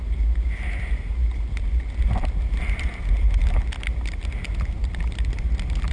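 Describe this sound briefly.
Azub recumbent trike's tyres rolling through wet snow and slush, a steady hiss under a heavy low rumble of wind on the microphone, with scattered light clicks.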